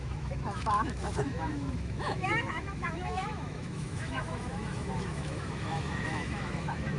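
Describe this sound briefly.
Several people talking at once at an outdoor street market, over a steady low rumble of traffic and motorcycle engines.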